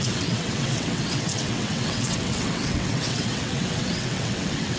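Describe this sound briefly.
Plant stems and fern fronds rustling and snapping with scattered light clicks as they are handled and gathered by hand.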